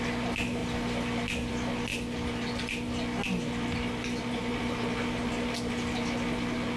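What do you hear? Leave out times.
A series of about eight short, sharp clicks at uneven intervals, over a steady hum.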